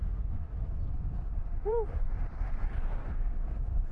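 Steady rumble of wind on the microphone and tyre noise from a bicycle riding along a paved street, with a short "woo" from the rider about two seconds in.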